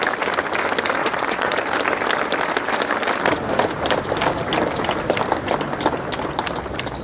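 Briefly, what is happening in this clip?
A large crowd applauding.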